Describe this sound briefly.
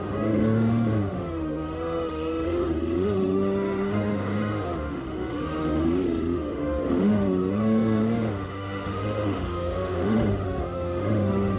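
Two-stroke KTM enduro dirt bike engine revving up and down over and over as the throttle is opened and closed.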